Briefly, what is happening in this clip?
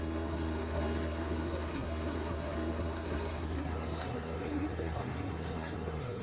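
Grimme potato harvester running while lifting, a steady low drone with the continuous clatter of its webs and separators carrying soil and potatoes.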